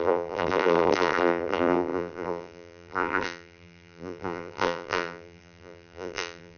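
Thin plastic helmet pieces being handled and pressed into line: irregular rubbing, creaking and clicking plastic, busiest about half a second in, then sparser clicks and scrapes.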